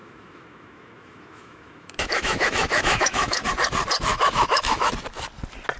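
Hand saw cutting through a piece of firewood with quick, even back-and-forth strokes. The sawing starts about two seconds in, pauses briefly near the end, then resumes.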